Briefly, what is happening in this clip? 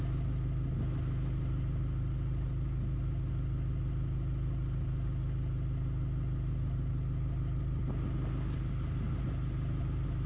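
Forklift engine idling steadily, with a few faint knocks from an inner tube being pulled out of a tractor tire.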